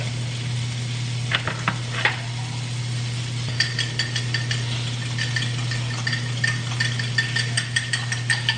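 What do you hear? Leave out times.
A fork beats eggs in a drinking glass.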